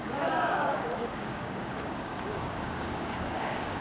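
Voices of a group of people talking as they walk along a city street, over steady street noise. One voice rises briefly about half a second in.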